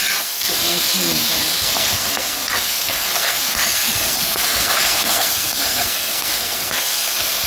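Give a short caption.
Chicken pieces sizzling as they fry in a steel wok. A metal spoon scrapes and clinks against the pan as they are stirred.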